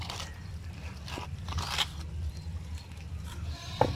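Bare hand scooping and smearing wet mud plaster onto the bricks of a homemade rocket stove: a few short scraping strokes.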